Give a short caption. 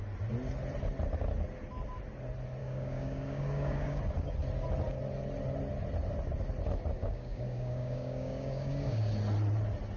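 Porsche 911 (992) Carrera 4S Cabriolet's twin-turbo flat-six engine and exhaust, heard from the open cockpit with the top down, as the car drives and accelerates. The engine note rises and drops several times over steady road and wind rumble.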